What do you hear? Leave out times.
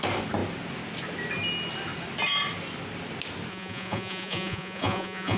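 Butcher's meat cleaver chopping mutton on a wooden log chopping block.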